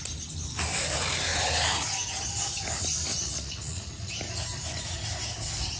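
Vegetable peeler scraping strips of skin off a long purple eggplant, with one long stroke about half a second in and quieter strokes after it.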